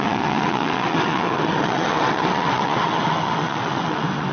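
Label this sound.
engine noise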